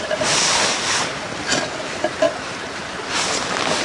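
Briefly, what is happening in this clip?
A steel canteen cup is handled and set down on a small camp stove's metal windscreen, with a few light metal clicks.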